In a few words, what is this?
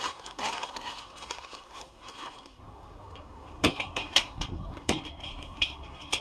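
aluminium foil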